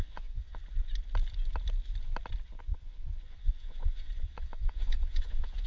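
Mountain bike rattling and knocking as it rides down a rough dirt singletrack, with many irregular sharp clicks and clunks. Under it runs a heavy low rumble of wind and vibration on the body-mounted microphone.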